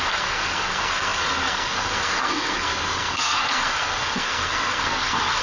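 Chopped vegetables and beans sizzling in oil in a stainless steel kadai while a slotted metal spatula stirs them, with a louder stroke of the spatula against the pan about halfway through.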